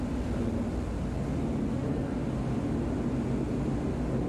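Steady low engine drone with a constant hum on the enclosed vehicle deck of a RoRo ferry: the ship's engines and the running motorcycle engine together, with no revving.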